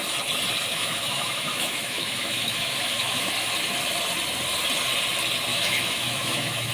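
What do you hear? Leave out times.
Pork steaks sizzling steadily in hot oil and sauce in a pot, with a few sharp clicks of metal tongs against the pot.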